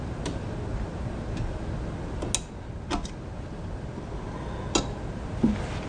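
Scattered light clicks and taps of small metal parts as the float of a Tecumseh carburetor and a small tool are handled during a float-height adjustment, the sharpest a little past two seconds in.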